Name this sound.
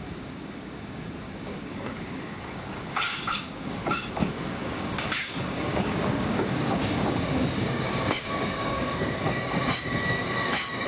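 train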